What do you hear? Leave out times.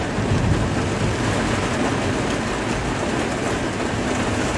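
Rain falling steadily.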